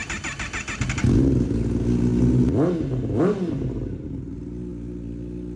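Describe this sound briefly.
A Kawasaki 1000 cc inline-four superbike with an SC Project exhaust being started.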